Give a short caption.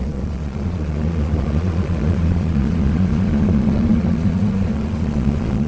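Engine and road noise inside a moving shuttle bus.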